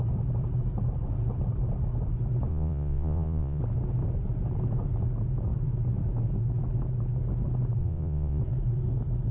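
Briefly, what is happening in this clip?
Wind rumbling on the microphone of a camera mounted on a moving road bicycle. The noise is loud and steady, sitting mostly in the low range.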